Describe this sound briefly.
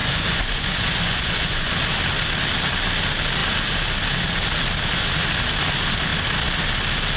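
Cessna 172SP in flight: its four-cylinder Lycoming engine and propeller droning steadily, mixed with rushing airflow over a camera mounted outside the fuselage.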